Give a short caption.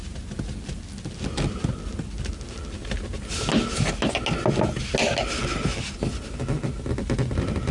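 Braided fishing line being pulled through windshield urethane with a socket extension as a handle: scattered short scrapes and clicks as the line saws through the glue and the tool shifts in hand.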